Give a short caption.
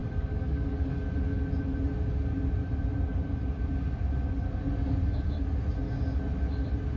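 Class 186 Bombardier TRAXX electric locomotive running under way, heard from its cab: a steady low rumble with a steady electric whine from the traction equipment over it.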